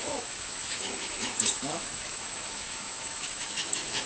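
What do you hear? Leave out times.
Yorkshire terriers play-fighting over a plush toy, faint: panting and scuffling, with a few short vocal sounds and small ticks scattered through.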